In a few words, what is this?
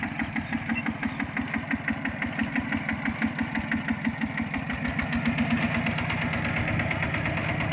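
tractor engine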